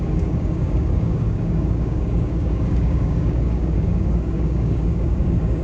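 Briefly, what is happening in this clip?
Car driving along the road: a steady low rumble of tyre, road and engine noise.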